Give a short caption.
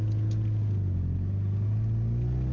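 2004 Mitsubishi Lancer Ralliart's four-cylinder engine, heard from inside the cabin, pulling away from a stop.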